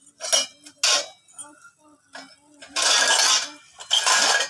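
Stainless-steel utensils clinking and clattering: a metal ladle knocking and scraping against steel bowls and pots, with two short clinks in the first second and longer, louder rattling in the second half. A faint steady hum runs underneath.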